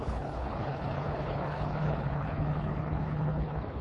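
City street traffic, with a box truck's engine giving a steady low drone that starts about a second in and stops shortly before the end.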